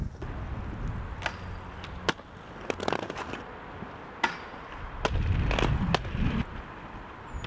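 Inline skates rolling on concrete, with a series of sharp clacks as wheels and frames strike the ground or an obstacle. Low wind rumble on the microphone swells about five to six seconds in.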